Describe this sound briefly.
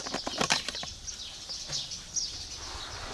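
Many small birds chirping continuously.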